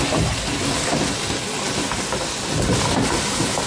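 Pepper and seasoning paste sizzling in a hot pot as a spoon stirs it, with a few light knocks and scrapes of the spoon against the pot.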